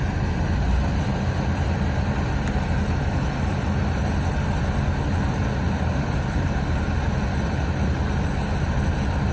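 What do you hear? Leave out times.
Heavy equipment diesel engine running steadily: a low, even drone that hardly changes.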